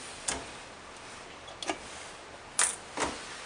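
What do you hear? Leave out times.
A handful of short clicks and knocks.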